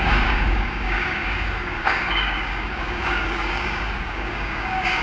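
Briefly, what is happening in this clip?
Ice hockey play: skate blades scraping and carving on the rink ice.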